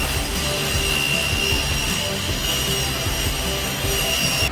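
Table saw running steadily with a high whine while a board is fed through the blade. The sound turns duller abruptly near the end.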